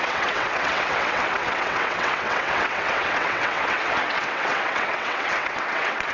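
Audience and people on stage applauding, a steady round of clapping.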